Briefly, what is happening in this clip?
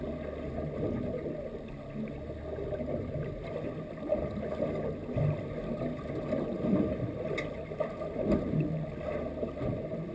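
Muffled underwater sound heard through a camera's waterproof housing: an uneven low rumble of moving water, with a few faint clicks.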